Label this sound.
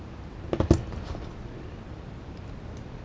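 tool handling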